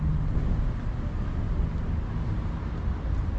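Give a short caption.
City street ambience: a steady low rumble of road traffic passing by.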